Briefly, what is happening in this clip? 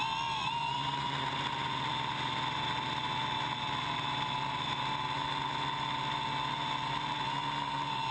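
Homebuilt drone's motors and propellers running steadily in flight, heard close up from the camera on board: a loud, even whine whose pitch wavers slightly.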